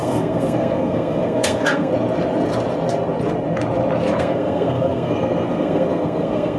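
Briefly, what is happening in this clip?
Propane gas forge burner running with a steady roar.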